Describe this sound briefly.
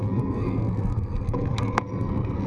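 Steady low rumble of wind and road vibration from riding a bicycle on asphalt, picked up by a handlebar-mounted GoPro.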